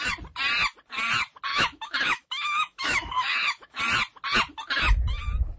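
A chicken clucking in a quick run of short calls, about two a second, which stops about four and a half seconds in. A low rumble takes over near the end.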